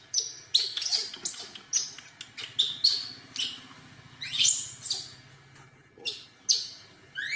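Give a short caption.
A baby monkey gives about half a dozen short, rising, high-pitched squeaks while being bathed, among many brief splashes of water and handling knocks in a plastic tub.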